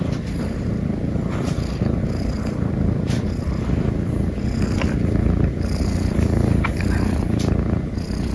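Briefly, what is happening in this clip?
Domestic cat purring right by the microphone: a steady low rumble.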